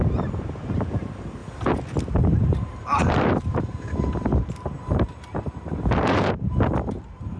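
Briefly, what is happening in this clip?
A rider's high-pitched scream at the launch of a Slingshot reverse-bungee ride.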